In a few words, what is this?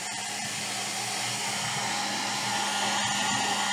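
hair dryer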